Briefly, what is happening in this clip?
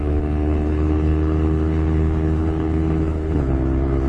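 Benelli TNT 125's single-cylinder engine pulling steadily at road speed, heard from the rider's seat with wind rush over the microphone.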